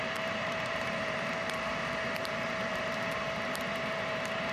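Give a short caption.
Embraer 170 with General Electric CF34 turbofan engines at taxi power: a steady jet whine with one strong held tone over a constant rushing noise.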